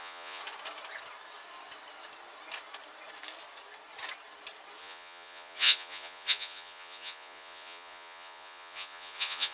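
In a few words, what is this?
hand tools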